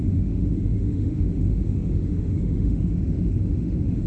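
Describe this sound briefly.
Steady low rumble of airliner cabin noise, jet engines and airflow, heard from a window seat during the climb.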